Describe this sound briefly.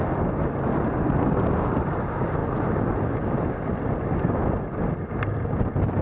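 Steady wind buffeting on the microphone of a moving camera.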